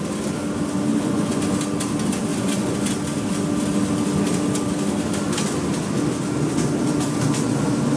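Biomass sawdust burner running: a steady mechanical hum with a rushing flame, dotted with many short sharp ticks.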